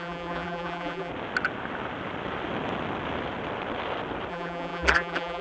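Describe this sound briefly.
Steady wind rushing over the microphone of a camera carried in flight under a tandem paraglider.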